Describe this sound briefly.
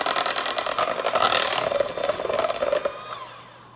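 KitchenAid electric hand mixer running, its beaters turning through thick chocolate cupcake batter in a mixing bowl.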